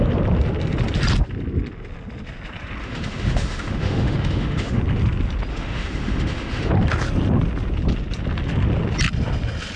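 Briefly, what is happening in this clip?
Mountain bike on a fast downhill trail: steady low rumble of wind on the microphone and tyres running over the ground, with sharp rattling knocks from the bike hitting bumps.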